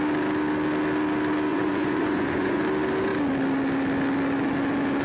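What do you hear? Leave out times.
Sport motorcycle's engine heard from onboard at speed, with a rush of wind noise.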